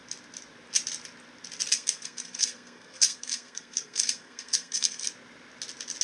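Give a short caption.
A QiYi X-Man Tornado V1 3x3 speedcube being turned very fast in a speedsolve: rapid bursts of plastic clicking and clacking from its layers.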